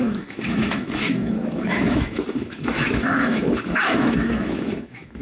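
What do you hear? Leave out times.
Goldendoodle puppies growling as they play-fight.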